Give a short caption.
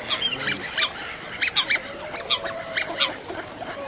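Swans calling.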